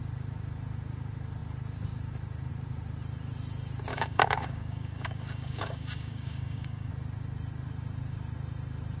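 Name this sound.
plastic handling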